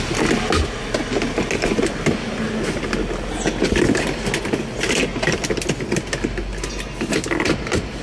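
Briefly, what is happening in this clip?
Scattered clicks, taps and knocks of a car's plastic and wood-grain centre-console trim being handled and pressed into place around an automatic gear shifter.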